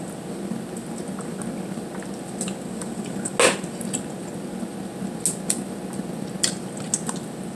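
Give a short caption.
Blue crab shell cracking and snapping as it is picked apart by hand at the mouth.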